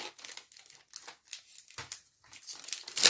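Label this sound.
plastic bag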